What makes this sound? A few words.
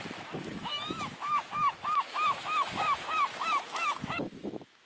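waves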